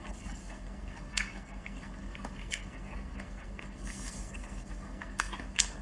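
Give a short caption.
A man eating small shellfish: wet chewing and sucking mouth sounds, with a few sharp clicks scattered through.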